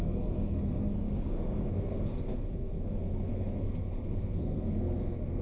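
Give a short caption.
Log truck's diesel engine running steadily under way, heard inside the cab as a loud, even low drone.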